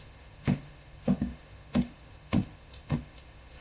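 Five light taps about every half second: a silicone pen mold filled with resin being tapped on the work board to make the resin run down and under the ink refill set inside it.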